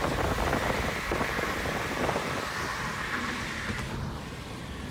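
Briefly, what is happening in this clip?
Car driving on a highway, steady tyre and road noise heard from inside the cabin.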